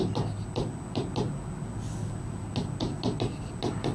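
Marker pen tip ticking against a whiteboard while writing: about ten short, sharp taps, a group in the first second and a half and another from about three seconds in, with a pause between.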